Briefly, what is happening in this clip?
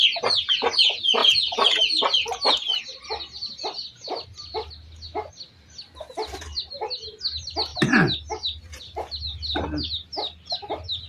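Chickens clucking in a run of short repeated notes, with small birds chirping high over them.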